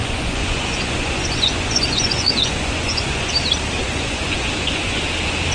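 Small songbirds calling: a quick run of short, high chirps about a second in, and one more near the end, over a faint steady hiss.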